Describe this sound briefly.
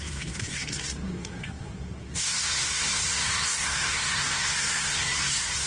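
Hot oil with cumin seeds and dried red chillies sizzling in a small pan.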